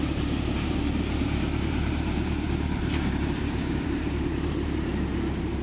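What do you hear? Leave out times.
John Deere 5045D tractor's three-cylinder diesel engine running steadily under load, driving an Ajmer thresher threshing paddy, with the threshing drum's whir over the engine drone.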